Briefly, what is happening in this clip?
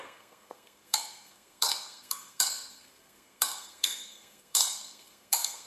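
A metal spoon clinking against a ceramic bowl while stirring sliced raw chicken in its marinade.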